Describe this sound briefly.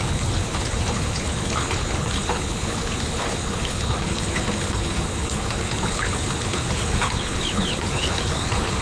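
Steady rain pattering on window glass.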